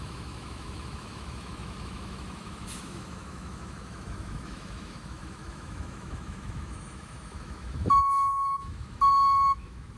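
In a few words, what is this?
backup alarm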